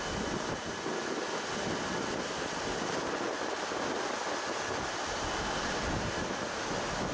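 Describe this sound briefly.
Red E6 series Komachi Shinkansen standing at the platform.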